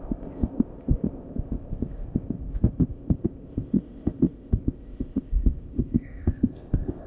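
Background score: a deep, evenly spaced pulsing beat, about four thumps a second, over a steady low hum.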